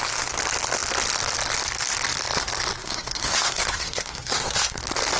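Packaging crinkling loudly as its glued flap, stuck to itself, is pulled apart, with sharper crackles about one and a half, three and four seconds in.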